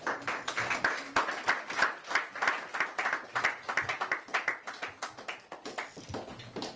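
Audience applause: many hands clapping at once, thinning out over the last two seconds.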